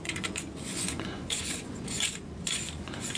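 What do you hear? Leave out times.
AR-15 buffer tube being screwed by hand into a lower receiver, with its castle nut and end plates riding on it.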